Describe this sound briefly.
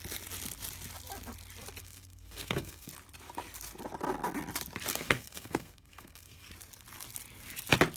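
Fingers picking and peeling at the sticker seal on a cardboard trading-card box: scratchy tearing and crinkling with scattered sharp clicks and taps.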